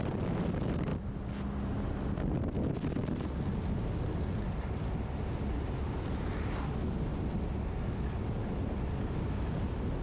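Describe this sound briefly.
Wind rushing over the microphone at an open window of a vehicle driving at highway speed, with steady road and engine noise underneath.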